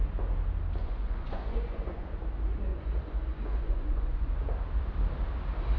morgens im parkhaus - motorenresonanzen, schritte, lüftungsrohe
soundmap nrw:
social ambiences/ listen to the people - in & outdoor nearfield recordings